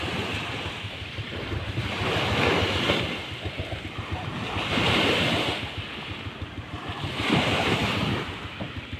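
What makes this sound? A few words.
waves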